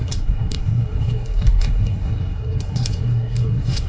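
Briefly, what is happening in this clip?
Small metal clicks and scrapes of a precision screwdriver picking and prying at the pinion gear and bearing of a corroded Penn Spinfisher 5500SSV spinning reel, over a low steady hum.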